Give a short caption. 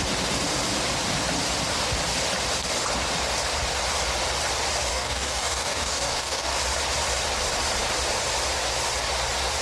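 Steady rush of turbulent river water churning below a dam, with a low steady hum underneath.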